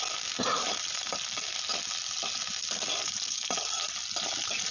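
Chopped onions and cumin seeds sizzling steadily in hot oil in a steel kadai, stirred with a steel spatula that scrapes and clinks against the pan a few times.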